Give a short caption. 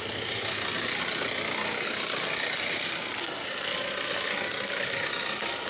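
Steady outdoor street background noise with a few scattered faint clicks.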